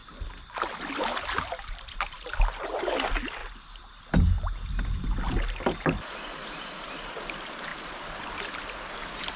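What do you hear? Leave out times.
Kayak being paddled on a fast-flowing river.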